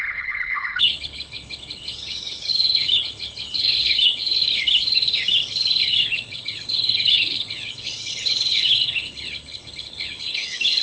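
Rapid, overlapping chirps and trills of small songbirds, the 'noisy bird' lure call used to draw prenjak (prinias and tailorbirds) to lime sticks. About half a second in, the calls jump higher and busier, then drop back abruptly just before the end.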